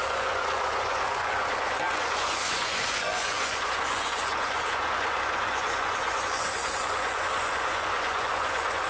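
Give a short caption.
Compressed air hissing from a hand blow gun at a mower's radiator in short, weak puffs, the air supply low on pressure, over a steady engine running in the background.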